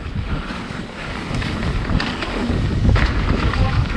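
Mountain bike rolling down a dirt trail: tyre rumble and frame rattle with scattered clicks, under wind buffeting the GoPro microphone, growing louder over the second half.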